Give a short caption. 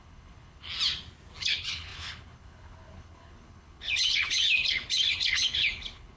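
Common mynas calling in short bouts of rapid, repeated notes.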